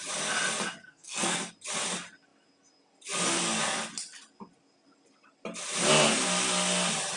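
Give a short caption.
Sewing machine running in several short stop-start runs as a sleeve is stitched into a blouse armhole, with brief pauses while the fabric is repositioned.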